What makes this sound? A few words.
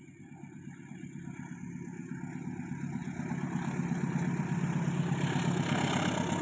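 train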